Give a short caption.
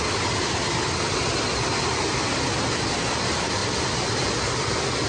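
Mountain stream rushing over rocks and a small cascade: a steady, even rush of water.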